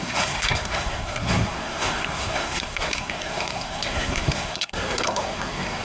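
Golf clubs carried by hand, clicking and knocking together in short, irregular ticks as the golfer walks on the fairway grass, over a low outdoor rumble.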